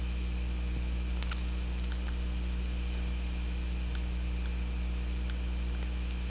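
Computer mouse clicking now and then, about six sharp clicks spread unevenly, over a steady low electrical hum.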